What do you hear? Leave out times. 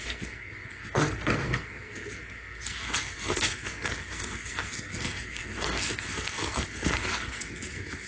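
Paper leaflets and thin cardboard packaging being handled by hand.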